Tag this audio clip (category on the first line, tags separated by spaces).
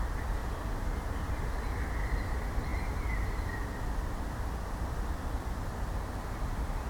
Soundscapes > Nature
meadow soundscape nature alice-holt-forest natural-soundscape raspberry-pi phenological-recording field-recording